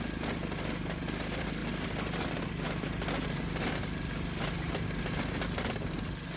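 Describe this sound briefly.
Small motorbike engine running steadily while riding over a loose gravel track, with stones and the bike clattering.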